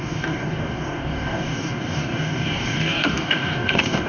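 Low steady rumble of the Jeep Gladiator Willys running, heard inside its cabin, with a few light clicks in the last second and a half.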